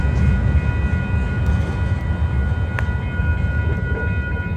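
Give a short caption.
Rumble of a freight train fading as its last cars roll away from a grade crossing.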